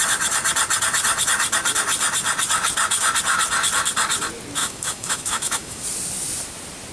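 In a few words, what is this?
marker pen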